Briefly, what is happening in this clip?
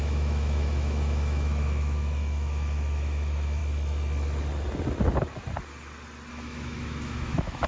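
A 2003 Lennox Merit Series 3-ton heat pump outdoor unit running in heat mode.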